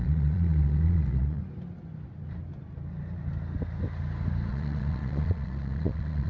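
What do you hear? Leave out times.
Scania 113 truck's 11-litre six-cylinder diesel heard from inside the cab, running steadily on the move.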